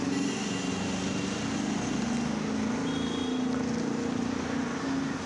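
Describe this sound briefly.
Street traffic noise.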